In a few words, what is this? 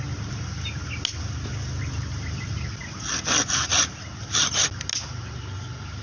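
hand saw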